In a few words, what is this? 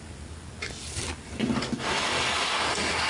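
rubbing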